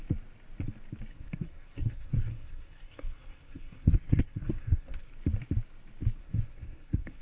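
Mountain bike jolting fast over a bumpy dirt singletrack: irregular low thumps and knocks, several a second, carried through a helmet-mounted camera.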